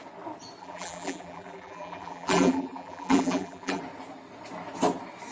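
A few separate knocks and clunks of cookware being handled in a kitchen, the loudest about two seconds in.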